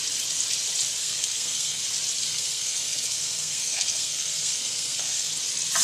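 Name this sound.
frying butter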